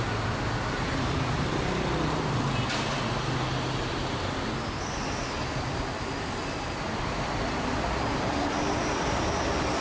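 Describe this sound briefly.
Steady city traffic on a wet avenue: cars and buses passing, with tyres hissing on the wet road.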